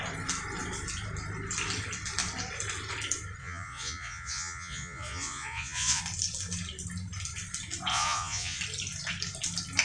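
Mushroom pakodas deep-frying in hot oil: a steady sizzle with dense crackling.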